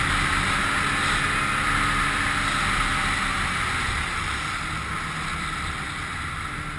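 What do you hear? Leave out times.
Polaris two-stroke snowmobile engine running at trail speed, heard from the rider's seat along with track and wind noise.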